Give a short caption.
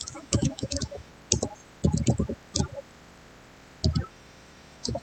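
Computer keyboard keys being typed and backspaced: irregular runs of short clicks with brief pauses between bursts.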